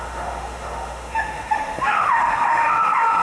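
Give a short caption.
Several overlapping animal calls.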